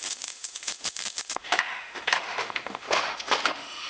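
Socket ratchet clicking in quick runs, loosening a 9/16-inch bolt that holds the engine to the pressure washer's deck.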